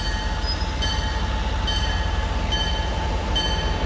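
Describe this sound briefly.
Diesel locomotive and passenger cars passing slowly over a grade crossing.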